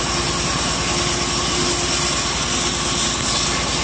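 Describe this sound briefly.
Homemade bandsaw sawmill running steadily while its blade cuts lengthwise through mahogany, a high hiss that lasts through two long cuts.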